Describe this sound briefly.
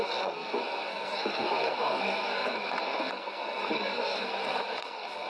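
An Arabic-language news broadcast from Radio Sultanate of Oman, received as a weak shortwave AM signal on 15140 kHz through a Sony ICF-2001D receiver.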